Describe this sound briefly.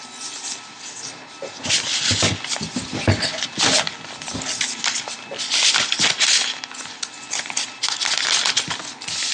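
Folded paper rustling and crinkling as a modular origami ninja star is pushed and slid across a wooden tabletop, collapsing from star to ring-shaped frisbee.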